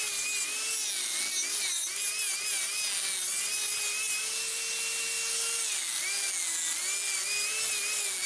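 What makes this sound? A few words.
angle grinder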